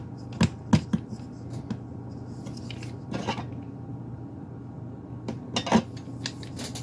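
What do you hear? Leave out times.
Phillips screwdriver working at the small screws of a PCI-E Wi-Fi card's metal bracket: scattered metallic clicks, taps and knocks, over a steady low hum.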